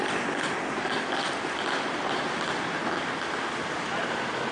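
Irregular clicks and taps over a steady background hiss of outdoor noise; the clicks stop about three and a half seconds in, leaving only the even hiss.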